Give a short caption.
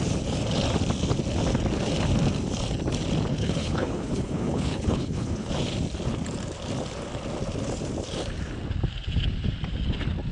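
2018 Trek Remedy enduro mountain bike riding fast down a dirt and rock trail: steady tyre roar with frequent knocks and rattles from the bike over bumps, and wind buffeting the microphone.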